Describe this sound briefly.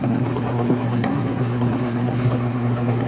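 Electric noodle-dough sheeting machine running, its motor and steel rollers giving a steady low hum while dough is fed through, with a few faint clicks.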